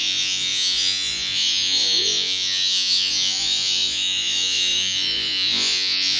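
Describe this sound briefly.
A large chorus of domestic canaries, red-factor and lizard canaries among them, singing continuously in dense high trills and warbles.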